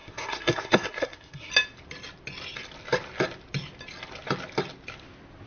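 Grated raw potato mixed with egg being stirred by hand in a glass bowl: a string of irregular soft wet strokes and small clicks as a pinch of salt is worked in.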